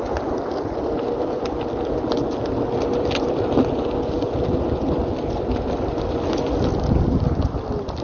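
Floatwheel ADV self-balancing one-wheel electric board riding over asphalt: a steady high hub-motor whine over a low tyre rumble, with scattered small clicks from grit and cracks under the tyre. The whine dips slightly in pitch near the end.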